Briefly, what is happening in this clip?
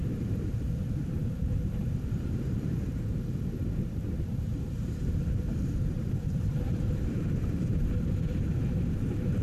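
Wind buffeting the microphone on the deck of a sailing yacht under way, a steady low rumble, with the rush of water along the hull beneath it.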